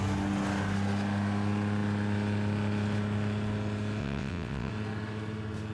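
Engine of a utility vehicle running with a steady hum, slowly fading toward the end.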